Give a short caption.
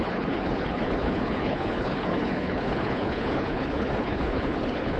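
River rapids rushing over boulders: a steady, even roar of whitewater.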